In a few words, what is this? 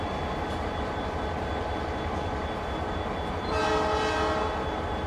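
train horn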